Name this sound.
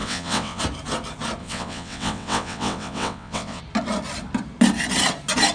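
scraping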